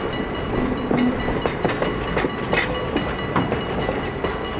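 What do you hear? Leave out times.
Railroad passenger coaches rolling past over a grade crossing, their steel wheels clacking over rail joints and the crossing.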